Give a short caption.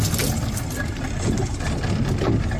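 Outboard motor of a small open fishing boat running low and steady, with a few light knocks.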